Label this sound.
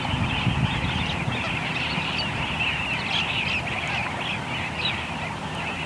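bird flock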